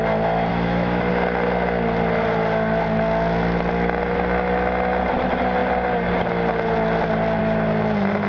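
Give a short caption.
Kawasaki Ninja 650's parallel-twin engine under hard riding on a racetrack, its pitch rising and falling with the throttle and gear changes.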